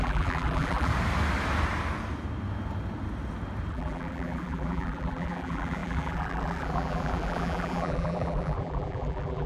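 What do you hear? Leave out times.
Wind noise on the microphone of a phone moving along on a bicycle, with cars passing on the road alongside.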